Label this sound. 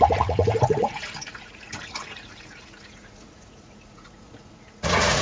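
boat engine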